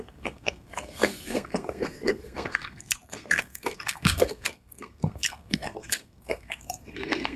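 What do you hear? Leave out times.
Close-miked mouth sounds of a mouthful of sushi and fish roe being chewed: a continuous run of irregular wet clicks, smacks and crunchy pops.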